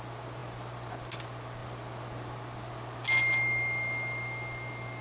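Two sharp metallic clicks about two seconds apart from a small metal tool striking metal. The second strike leaves one clear high ringing tone that fades out slowly over nearly three seconds.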